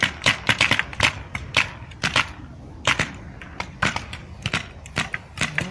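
Paintball markers firing in a game: many sharp pops at an irregular pace, some in quick strings of two or three shots.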